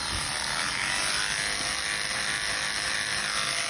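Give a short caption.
Electric pet hair clippers running and cutting through a dog's belly fur, a steady buzz with hair-cutting noise.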